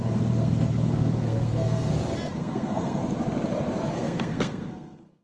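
After a brief last word of speech, a steady low outdoor rumble of wheels on pavement, with one sharp knock about four and a half seconds in, fading out just before the end.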